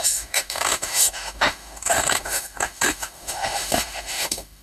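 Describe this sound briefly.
Scissors cutting along the gap between a hardback book's spine and its text block, separating the pages from the cover: a run of irregular sharp snips and paper crunches.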